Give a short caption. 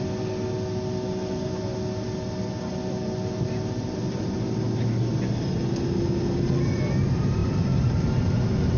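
Airliner jet engines heard from inside the cabin.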